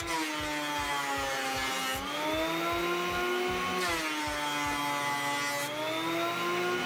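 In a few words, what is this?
woodworking machine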